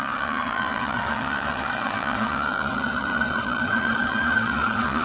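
Police siren in slow wail mode, its pitch sinking, climbing back, holding and sinking again over several seconds, over a steady low hum.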